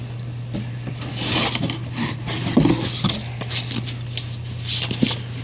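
Rustling and handling of comic books and paper while sorting a shipment, with a few short knocks, over a steady low hum.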